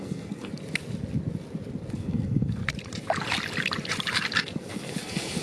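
Hands splashing and sloshing in shallow water while rinsing a handful of small shells, the splashing loudest from about two and a half to four and a half seconds in, over a low steady rumble.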